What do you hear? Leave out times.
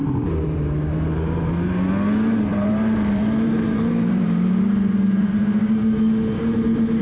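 Polaris Patriot Boost turbocharged two-stroke snowmobile engine through an RPM stainless aftermarket muffler, running under way.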